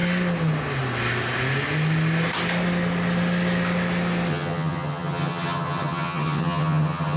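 A man's voice imitating a heavy-equipment engine: a steady, low droning hum that dips and rises in pitch like an engine working under load. There is one sharp click a little under two and a half seconds in.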